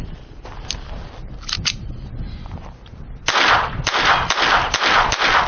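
A Beretta 21A Bobcat .22 LR pocket pistol is fired in a fast string of about eight shots, roughly three a second, over about two and a half seconds. A few light clicks come first as the pistol is handled.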